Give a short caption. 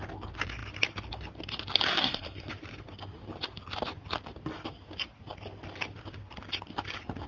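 Close-miked eating: chewing and crunching of rice with raw vegetables and petai, with wet mouth clicks throughout.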